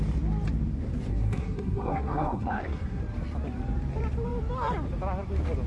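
Off-road jeep's engine running steadily as it drives along a rough dirt track, heard from on board, with people's voices calling out over it a couple of times.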